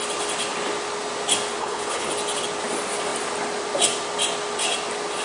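Brown felt-tip marker faintly scratching and dabbing in scattered short strokes over an orange foam fly body, colouring it brown.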